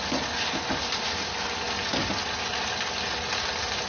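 Minced pork with onion and garlic sizzling steadily in a wok as it is stir-fried. A spatula knocks against the pan a few times.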